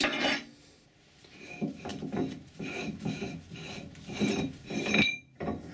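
Metal collet chuck being twisted and worked off the lathe's spindle nose by hand: a clunk at the start, then a run of rasping metal-on-metal scrapes with a ringing squeak, stopping suddenly near the end.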